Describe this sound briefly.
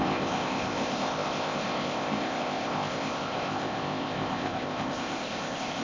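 Alco C424 diesel locomotive running on the move, a steady engine drone with a low hum.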